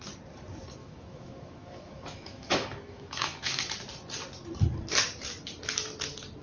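A small plastic packet being opened by hand, crinkling and rustling in irregular crackles that start about two seconds in, with a soft low bump a little before the end.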